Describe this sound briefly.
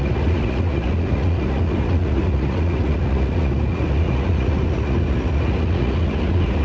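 Diesel locomotive engine running steadily.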